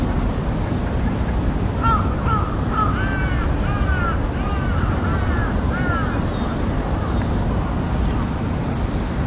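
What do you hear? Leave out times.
Crow cawing.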